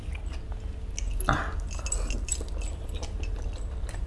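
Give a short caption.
Close-miked eating sounds of a person chewing and smacking on rawas fish masala and rice, with wet squishing as fingers pull the soft fish apart in the gravy. Many small clicks and smacks run over a low steady hum.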